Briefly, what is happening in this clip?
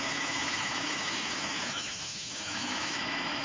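Airless paint spray gun spraying with a steady, loud hiss.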